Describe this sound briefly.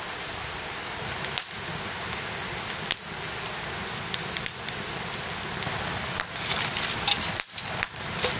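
Wood campfire crackling.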